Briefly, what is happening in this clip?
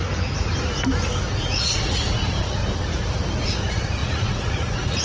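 Small birds chirping in short, high notes over a steady low background hum.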